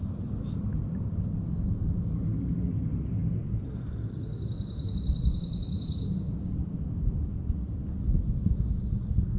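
Outdoor field ambience with a steady low rumble. About four seconds in, a high, rapid trill lasts about two seconds, with a few faint high chirps at other moments.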